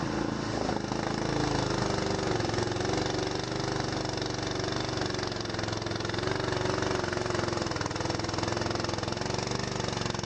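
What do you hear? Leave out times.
Riding lawn mower engine running steadily.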